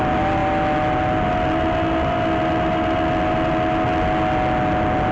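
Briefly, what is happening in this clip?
Small quadcopter drone's electric motors and propellers whining, recorded by the drone's own onboard camera: two close steady tones over a loud rushing noise from the props.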